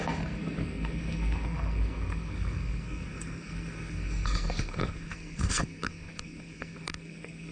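Thick Greek coffee poured from a small saucepan into a glass cup, a soft low pouring and handling sound, with a few short sharp clicks in the second half.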